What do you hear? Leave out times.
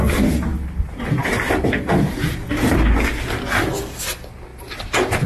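Irregular knocks, thumps and footsteps on an open-air tram's metal floor and metal-framed benches as riders board and sit down, with some low rumble and faint voices.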